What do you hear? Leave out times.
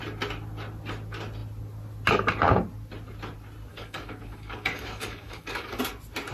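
Small clicks and rattles of hands and a screwdriver working on the bare sheet-metal housing of a toaster oven, pulling wire connectors off the heater and lamp terminals.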